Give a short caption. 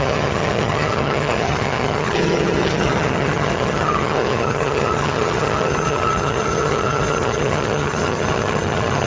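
Tata tipper truck's diesel engine running steadily, with a whine that slowly wavers in pitch as the body's top cover is raised and lowered.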